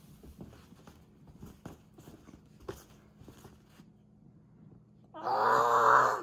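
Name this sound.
child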